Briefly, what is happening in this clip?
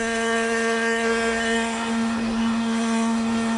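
Homemade CNC router's spindle motor running at a steady pitch as its engraving bit carves a block of candle wax.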